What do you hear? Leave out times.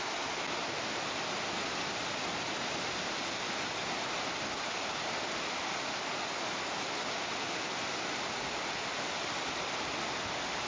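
Waterfall, partly frozen, rushing steadily: one constant, even hiss with no change.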